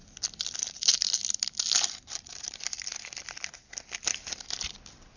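Foil wrapper of a Yu-Gi-Oh! booster pack being torn open and crinkled by hand. The crinkling is loudest about one to two seconds in.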